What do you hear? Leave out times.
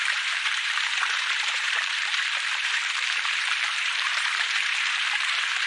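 Small forest stream splashing over rocks in little cascades: a steady, even rush of water with no low rumble.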